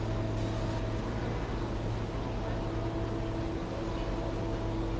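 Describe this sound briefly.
Roadside city traffic with heavy diesel trucks and buses, a steady low engine rumble throughout.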